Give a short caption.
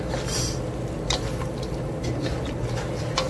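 Two wooden spatulas stirring and tossing vegetables and meat in a wok: soft scrapes and scattered light clicks, over a steady low hum.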